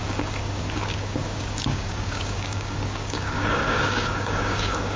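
Someone biting meat off a pork rib and chewing, soft wet mouth sounds with a few faint clicks.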